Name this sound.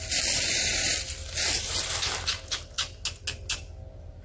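dry leaves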